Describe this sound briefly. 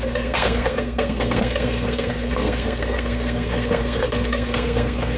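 Wire whisk beating hollandaise in a stainless steel bowl over a double boiler, its wires rapidly clicking and scraping against the metal as the melted butter is whisked into the thickening egg yolks, with a few sharper clinks.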